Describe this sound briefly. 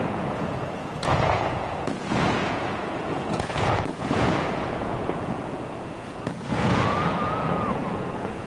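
Aerial fireworks shells bursting close overhead.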